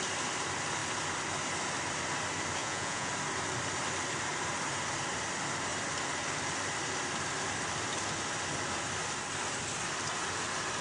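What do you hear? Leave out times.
Truck-mounted rotary snow blower working a snowbank: its engine runs steadily.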